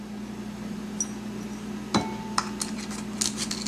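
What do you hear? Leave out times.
3D-printed burr coffee grinder turned by hand, crunching coffee beans.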